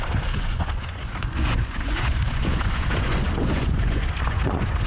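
Wind buffeting the microphone of a moving electric scooter, a dense rumble, with scattered knocks and rattles from riding over a rough path.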